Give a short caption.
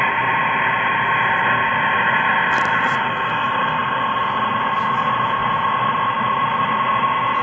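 NAVTEX marine data broadcast on 490 kHz heard through a radio receiver's audio: a steady frequency-shift data tone near 1 kHz over constant radio static hiss.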